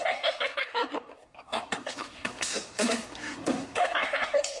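A man laughing in quick repeated pulses, followed by short vocal sounds and a few sharp clicks.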